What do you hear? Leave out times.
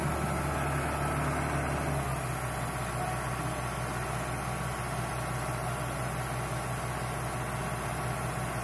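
A Mahindra 605 DI tractor's diesel engine runs under load as it hauls a trailer through loose soil. The engine speed rises and falls several times.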